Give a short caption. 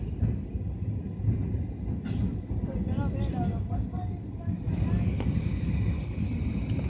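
Steady cabin rumble of a Ryanair Boeing 737 in flight with its flaps extended, descending: engine and airflow noise heard from inside the passenger cabin.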